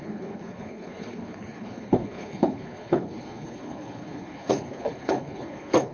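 Hammer driving nails into timber roof rafters: sharp strikes, three about half a second apart, then a faster run of about five more near the end.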